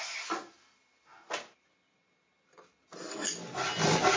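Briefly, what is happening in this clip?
Hand woodworking tools scraping and rasping on wood.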